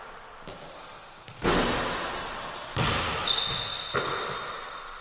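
A basketball bouncing and thudding on a hardwood gym floor, a few separate hits with echo in the large hall, the loudest about three seconds in. A thin, steady, high squeak runs for over a second in the second half.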